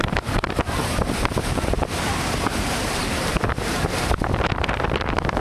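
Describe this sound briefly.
Wind buffeting the microphone on the open deck of a moving tender boat, over the steady drone of its engine and the rush of water past the hull.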